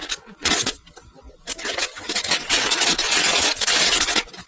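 A thin clear plastic bag crinkling and rustling as hands work it open around an airbrush. There are two short rustles in the first second, then a longer stretch of crinkling from a little under two seconds in until near the end.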